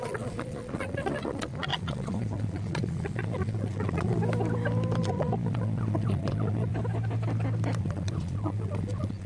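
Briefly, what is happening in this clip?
A flock of backyard chickens clucking and calling around a feed dish, with many sharp taps of beaks pecking.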